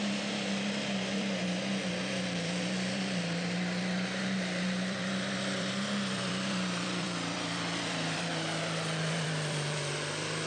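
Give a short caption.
John Deere pro stock pulling tractor's turbocharged diesel at full throttle, dragging a weight-transfer sled: one loud, steady engine note. Its pitch slowly sags as the sled's load builds and bogs the engine down.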